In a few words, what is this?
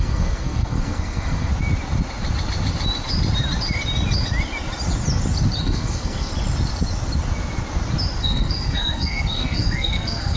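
bird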